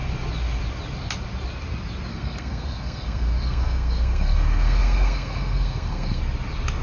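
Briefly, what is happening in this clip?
Handling sounds as a rubber grip is worked onto a cricket bat handle: a few sharp clicks or snaps.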